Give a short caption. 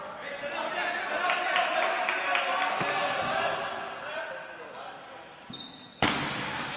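Indistinct chatter of players echoing in a large gymnasium, with rubber dodgeballs bouncing and smacking on the hardwood court; a few sharp ball impacts stand out.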